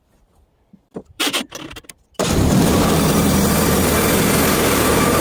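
Gas engine of a Hud-Son portable band sawmill, running at high speed with a steady hum and hiss. It comes in abruptly about two and a half seconds in, after a few short knocks.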